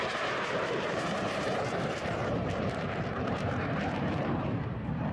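Fighter jet flying past at full power: a loud, steady rush of jet engine noise with a crackling edge.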